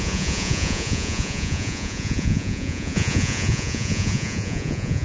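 Wind buffeting the microphone in a steady low rumble over the hiss of small waves at the shore.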